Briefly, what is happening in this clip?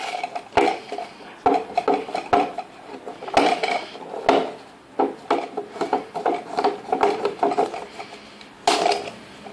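Paper coffee cup with a balloon stretched over its mouth like a drumhead, played with the fingers: irregular taps, flicks and rubs on the rubber and the cup. A steady stream of sharp clicks and knocks runs together with scraping and a recurring mid-pitched hollow tone.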